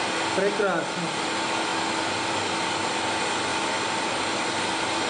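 Machine spindle spinning a grinding wheel against the oiled face of an aluminium automatic-transmission bell housing, face grinding in oil: a steady whir with a constant hum in it.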